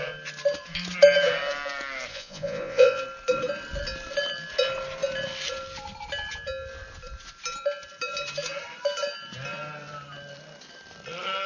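Penned young sheep and goats bleating again and again, high calls overlapping from several animals, with small bells clinking among them.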